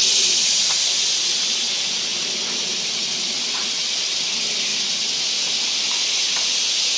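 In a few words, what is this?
cicada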